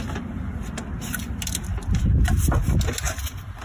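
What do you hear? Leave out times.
Hand tools working on a car engine: metal clicks, knocks and clatter as tools are handled against engine parts.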